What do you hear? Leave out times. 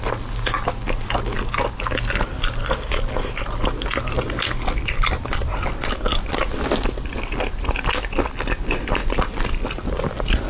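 Close-miked chewing and mouth sounds of eating braised sea snails in chili oil, with a steady run of small wet clicks and smacks as the meat is pulled from the shells and chewed.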